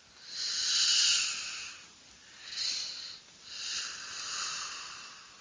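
A person breathing close to the microphone: three breaths in and out, the first and last long, the middle one short.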